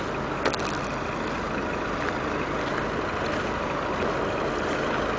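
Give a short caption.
A vehicle engine running steadily.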